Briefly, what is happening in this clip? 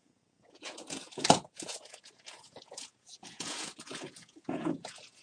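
Shards of a broken ceramic bowl clinking and scraping as they are handled and set down.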